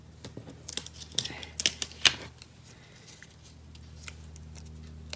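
Fingernails picking and peeling the paper backing off foam adhesive Dimensionals stuck to a cardstock strip: a cluster of small sharp ticks and scratches in the first half, the loudest about two seconds in, then a few faint ticks over a low steady hum.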